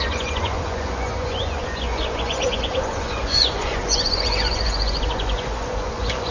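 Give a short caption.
Birds calling outdoors.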